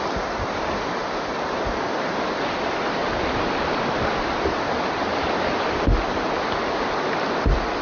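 River water rushing steadily around a kayak, with two dull thumps about a second and a half apart near the end.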